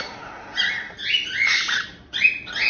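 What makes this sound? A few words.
cockatiel chick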